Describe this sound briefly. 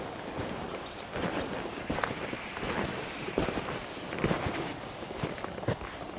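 Insects singing in one steady high-pitched band.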